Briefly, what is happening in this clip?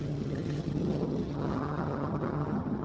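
Wind buffeting the microphone over the steady wash of breaking ocean surf.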